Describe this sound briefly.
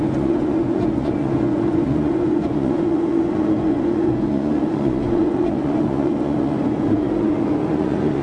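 Vimek 404 T3 compact forestry harvester's engine and hydraulics running steadily while its crane and harvester head work, a constant drone with a steady hum, heard from inside the cab.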